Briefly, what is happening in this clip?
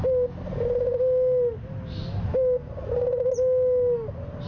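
White puter dove cooing in a repeating phrase: a short clipped note.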